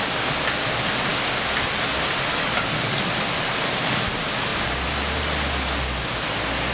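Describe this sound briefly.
Thunderstorm: rain falling steadily.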